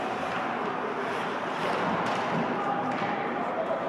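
Indoor hockey rink during play: echoing voices of spectators and players, with occasional thuds of play on the ice.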